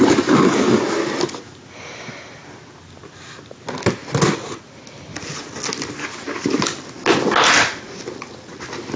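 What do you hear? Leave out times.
A cardboard shipping box being opened by hand: flaps pulled and worked apart with crinkling, scraping and tearing noises in several separate bursts.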